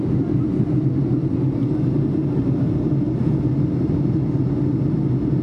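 Steady drone of a jet airliner's engines and airflow heard from inside the passenger cabin during the climb after takeoff.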